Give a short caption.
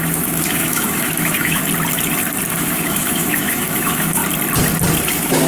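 A sink tap running, a steady rush of water.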